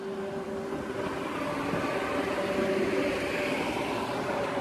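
Rhaetian Railway electric locomotive pulling a regional train away from the station and passing close by, with a few steady tones over the rumble of the wheels on the rails. It grows louder to a peak about three seconds in, then eases off.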